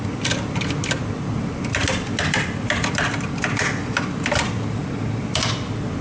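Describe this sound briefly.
Keystrokes on an Apple 1's keyboard: irregular runs of key clicks with pauses between them, a few strokes louder than the rest.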